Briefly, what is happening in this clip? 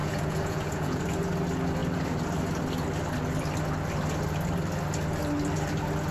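Steady low hum under a constant hiss of background noise, with no distinct events.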